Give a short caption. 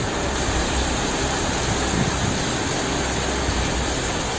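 Steady rushing noise of rain and floodwater.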